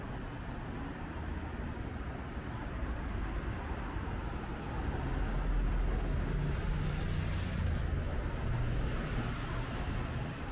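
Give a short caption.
Street traffic on a busy city avenue.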